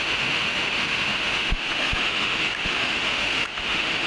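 Shallow creek water rushing over a natural rock water slide: a steady, loud rush, broken by a few brief knocks.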